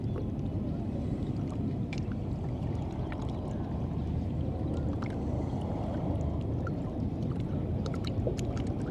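Steady low rush of moving water, with faint scattered ticks and drips over it.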